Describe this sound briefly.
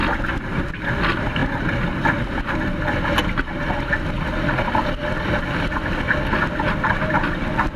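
Wind buffeting a boat-mounted camera's microphone, mixed with water rushing and spraying off the hulls of a Hobie Tiger Formula 18 catamaran sailing at speed. The noise is loud and steady.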